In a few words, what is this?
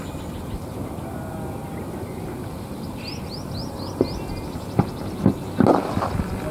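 cricket bat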